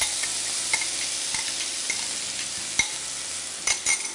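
Yogurt and gram flour batter poured into a hot pan of spiced potatoes, sizzling steadily, with short taps of a spoon against the bowl now and then. The sizzle eases near the end.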